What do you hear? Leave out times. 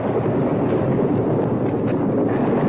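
Chariot-race sound from a film soundtrack.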